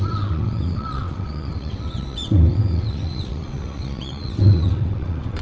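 Crows cawing in a run of short, arched calls, over dull low thumps about two seconds apart.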